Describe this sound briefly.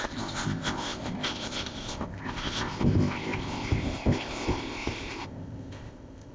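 Rubber-gloved hands scrubbing a ceramic pot in water in a sink, a rough rubbing with splashes.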